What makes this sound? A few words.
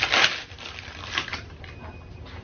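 wipe packet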